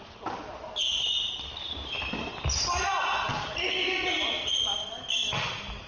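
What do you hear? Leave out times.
Volleyball play in a large echoing sports hall: sharp slaps of the ball being struck and hitting the floor, spread through the rally, among the players' shouted calls.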